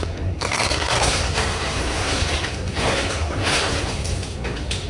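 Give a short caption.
Plastic packaging and shipping bags rustling and crinkling as someone rummages through them, in uneven swells.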